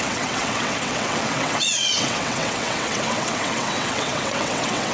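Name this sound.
bird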